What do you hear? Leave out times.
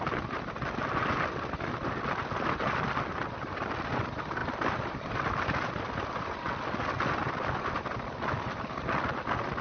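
Express passenger train in motion: a steady, loud rushing rumble of the wheels on the track.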